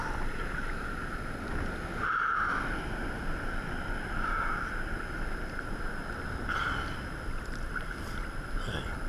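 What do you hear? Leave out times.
Sea water sloshing and lapping around a camera held at the surface, with wind and several louder splashes against it.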